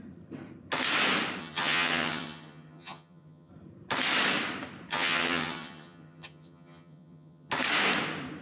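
Smith & Wesson M&P 15-22 .22 LR rifle fired in three pairs of shots, the two shots in each pair about a second apart. Each shot rings out with the long echo of an indoor range. Fainter single cracks are heard between the pairs.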